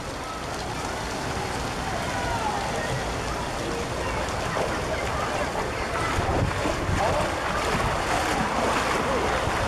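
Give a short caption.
Running and splashing water from a water-park play structure and slide, building steadily louder, with faint distant children's voices over it.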